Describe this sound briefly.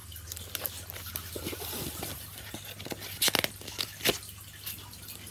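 Pages of a hardback book being flipped and handled: scattered soft paper rustles and small clicks over a low steady hum.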